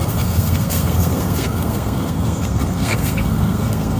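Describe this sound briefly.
A Keeshond sniffing and nosing through dry grass, with scattered rustles and crackles of the grass stems over a steady low rumble.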